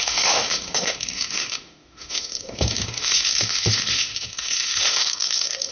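Plastic packaging crinkling and rustling as it is handled, in two spells with a short pause about one and a half seconds in. A couple of soft knocks sound during the second spell.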